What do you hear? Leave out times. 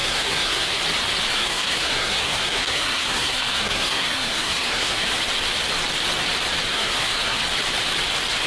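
Steady rain falling, an even hiss of drops.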